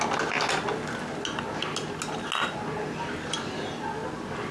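Makeup pencils clicking and tapping against a clear plastic organizer as they are set into its holes: a scatter of light clicks, the loudest about two and a half seconds in.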